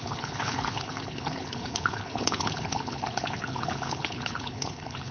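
Kofta curry gravy simmering in a frying pan on medium heat, a steady soft bubbling with many small irregular pops.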